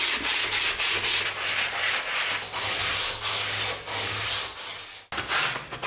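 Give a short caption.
Sandpaper rubbed rapidly back and forth over the rusty steel blade of an old drawknife, in long runs of quick strokes broken by a short pause with a few knocks.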